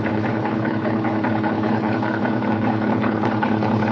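Vintage Sun distributor test stand running steadily, its motor spinning a Volkswagen 205K distributor at 1,000 rpm, with a steady hum.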